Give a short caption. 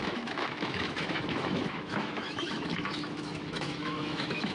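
Excavator bucket tearing into and lifting tornado-wrecked house debris.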